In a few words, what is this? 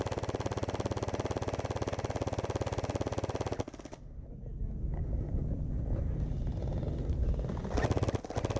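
gel blaster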